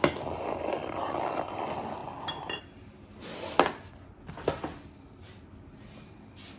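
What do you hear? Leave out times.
Glass storage jars and ceramic vases being set down and shifted on a wooden floor: scattered sharp knocks and glassy clinks.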